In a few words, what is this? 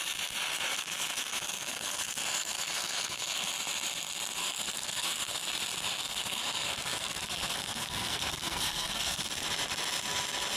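arc welder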